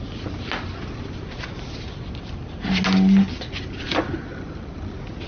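Hardcover book being handled and opened, with a sharp tap about half a second in and small page and cover rustles about three and a half seconds in. A short voiced sound from the woman about two and a half seconds in.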